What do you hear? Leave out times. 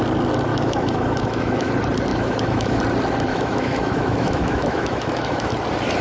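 Motorcycle engine running steadily at road speed, with noise from passing air.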